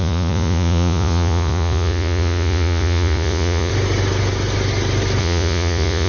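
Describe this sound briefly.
Engine-driven transfer pump running steadily while pumping ballast fluid into a tractor tire, its tone shifting a few times along the way.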